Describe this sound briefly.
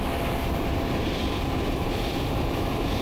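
Sport motorcycle engines held at high revs under full throttle at top speed, with heavy wind rush. The Kawasaki Z900's inline four is heard first and last.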